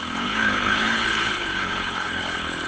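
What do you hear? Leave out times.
Honda TRX450 quad's single-cylinder four-stroke engine on a trail ride, revving up and falling back again and again as the throttle is worked.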